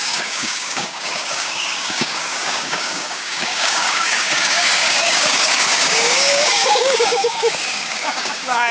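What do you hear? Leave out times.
1:10 scale 4WD electric off-road RC buggies racing on dirt.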